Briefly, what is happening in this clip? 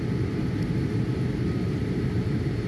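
Steady cabin noise inside a Boeing 787 Dreamliner descending towards landing.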